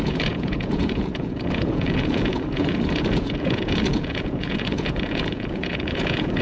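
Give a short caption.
Rain falling on a moving car, a dense irregular crackle over steady road and engine noise heard from inside.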